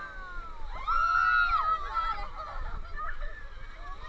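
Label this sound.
people screaming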